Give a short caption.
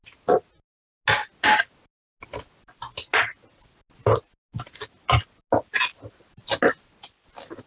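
Irregular clicks and taps of a computer mouse and keyboard being worked, heard over a video call.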